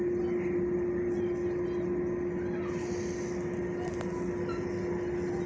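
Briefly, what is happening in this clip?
Steady machine hum with one constant tone, unchanging in level, over a faint background hiss.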